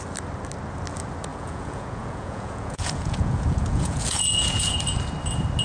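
A putted disc strikes the metal chains of a disc golf basket about three and a half seconds in, and the chains jangle and rattle for about two seconds.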